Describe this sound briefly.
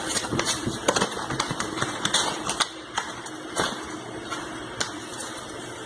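Irregular clicking and rustling of EVA foam flowers and their stems being handled and rubbed together close to the microphone.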